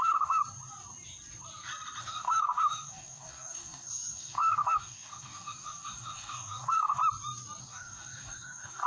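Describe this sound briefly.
Male zebra dove (perkutut) cooing.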